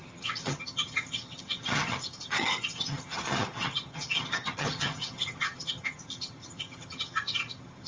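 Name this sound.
mascara application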